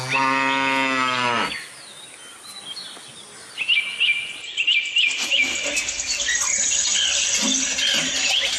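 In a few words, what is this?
tractor engine, cow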